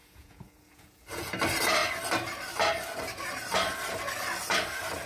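Red-wine reduction boiling hard in a stainless steel sauté pan: a steady bubbling sizzle that starts about a second in, with sharp metallic clinks every second or so. The pan is on high heat to reduce the sauce.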